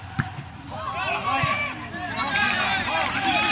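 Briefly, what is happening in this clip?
Several men shouting across an open football pitch as the players attack the goal.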